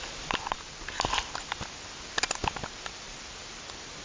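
Handling noise from a dirt-bike piston being turned over on a shop towel: a few light clicks and taps, two sharp ones about half a second in, another near a second in and a small cluster around two and a half seconds.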